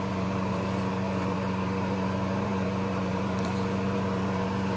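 A steady, unchanging low machine hum.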